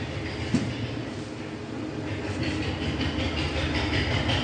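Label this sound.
rumble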